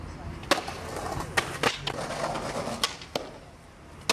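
Skateboard wheels rolling on concrete, broken by a series of sharp clacks as the board is popped and lands.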